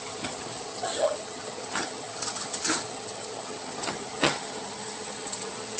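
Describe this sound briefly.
Plantain slices frying in shallow oil in a pan.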